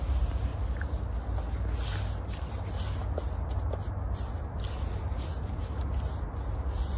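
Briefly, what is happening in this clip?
Steady low rumble with scattered light scuffs and rustles throughout.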